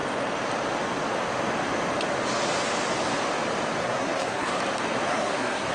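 Steady rushing noise of a rail yard as a passenger train's last car rolls slowly into the station shed. A few sharp high ticks come through, around two and four seconds in, with a short hiss just after the first.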